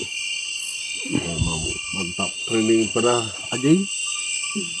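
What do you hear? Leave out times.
Night insect chorus: a continuous high-pitched drone made of several steady tones. Low voices talk on and off beneath it.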